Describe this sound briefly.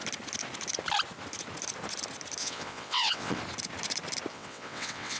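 Metal putty knife spreading and smoothing spackle over drywall: a soft, uneven scraping of the blade across the wall.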